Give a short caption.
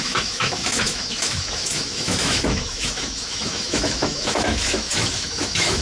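A series of light knocks and clatters at irregular intervals.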